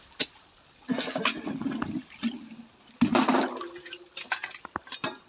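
Steel crowbar scraping and knocking into a riverbank of white clay and fine sand, with loosened material falling and splashing in shallow water. Irregular knocks throughout, the loudest crash about three seconds in.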